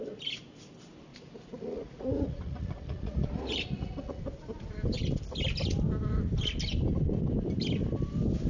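Small birds chirping, short high chirps about once every second or so. From about two seconds in, a loud low rustling rumble joins them and stays on.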